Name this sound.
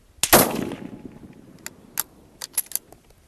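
rifle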